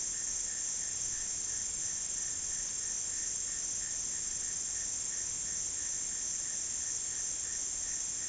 Forest Morning #1
Stereo field recording taken at 6AM deep in the woods of rural North Carolina on the eastern seaboard of the United States. Largely free of human sounds.
ambiance, ambience, birds, breeze, field-recording, insects, nature